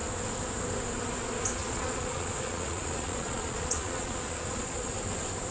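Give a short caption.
Steady hum of many honey bees flying around an open Langstroth hive.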